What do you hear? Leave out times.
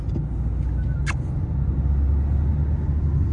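Car driving: a steady low road-and-engine rumble that begins abruptly.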